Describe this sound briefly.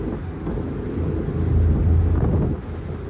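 Power boat motor running steadily at cruising speed, a low hum with rushing water against the hull and wind buffeting the microphone in uneven gusts.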